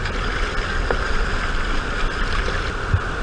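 River water washing and splashing around a whitewater kayak as it is paddled, a steady rush of noise. A couple of dull knocks come near the end.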